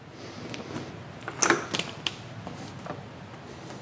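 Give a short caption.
A handheld cordless driver runs steadily.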